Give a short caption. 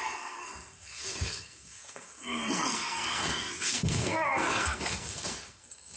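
Scattered clicks, taps and rustles of stiff electrical cable being folded into a plastic box and a wall receptacle being pushed in and fitted, in a small room.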